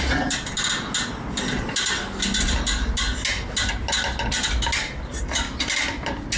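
Metal ladder clicking and clanking as someone climbs it carrying a large panel: a run of irregular knocks and taps, several a second.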